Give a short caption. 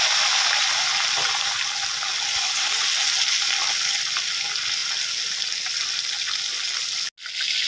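Fish pieces deep-frying in hot oil in a wok.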